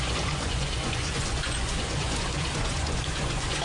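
Light water splashing at a boat's side as a hooked sailfish is held alongside, with a few short splashes, the clearest near the end, over a steady low rumble.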